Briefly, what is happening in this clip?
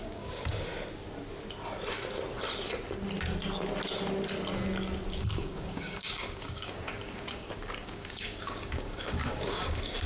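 Close-up eating sounds of rice and fish curry eaten by hand: wet squishing as fingers mix rice and curry on a metal plate, with chewing and mouth smacks. Many short, irregular clicks and smacks come one after another.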